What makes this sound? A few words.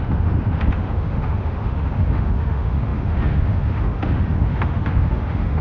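rumble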